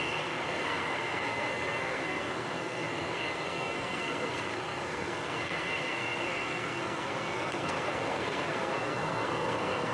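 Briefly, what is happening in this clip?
Twin turbojet engines of an EA-6B Prowler running at low power on the ground: a steady jet whine with several high tones over a broad rush.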